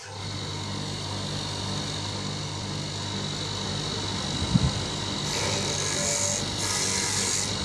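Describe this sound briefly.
Electric cassava grater.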